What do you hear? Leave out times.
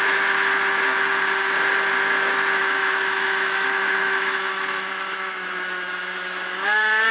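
Electric motor and pusher propeller of a Multiplex EasyStar RC plane whining steadily in flight.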